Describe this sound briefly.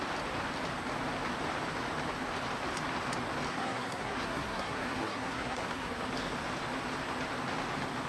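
Steady shop background noise, an even hiss with a faint low hum, like ventilation or machine fans running.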